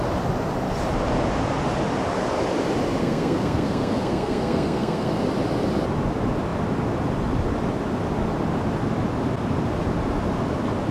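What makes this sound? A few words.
wind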